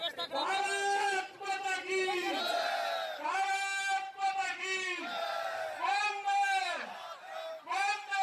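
Slogans chanted at a political rally: short shouted phrases repeated about once a second, each rising and then falling in pitch, with a crowd.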